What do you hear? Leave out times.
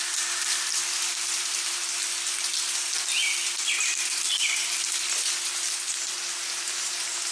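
Night-time insect chorus: a steady high shrill hiss.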